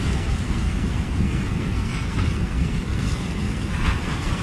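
Wind buffeting the microphone in a steady low rumble, over the wash of sea swell against a rock breakwall.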